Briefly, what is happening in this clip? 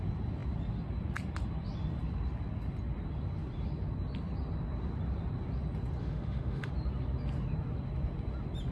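Scattered bird calls, a few short chirps here and there, over a steady low rumble.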